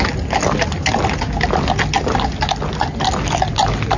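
Horseshoes clip-clopping on the road as a mounted police horse walks past, a run of sharp, uneven knocks several times a second.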